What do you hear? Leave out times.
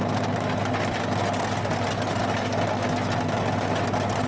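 Tractor engine running steadily under load, driving an AFT 100 trencher's digging chain as it cuts a trench through soil.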